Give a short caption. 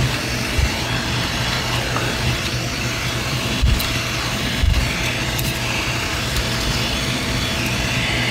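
Small brushless DC blower fan running with a steady airy whir and faint whine.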